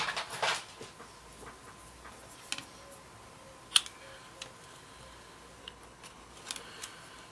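Hands rustling against a plastic model-kit wing, then a few sharp clicks and taps as wooden clothes pegs are handled and clipped on to clamp the glued parts; the loudest click comes just after three and a half seconds in.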